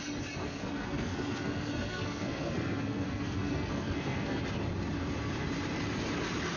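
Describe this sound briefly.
Double-stack intermodal freight train rolling past close by: a loud, steady rumble and clatter of its well cars' wheels on the rails.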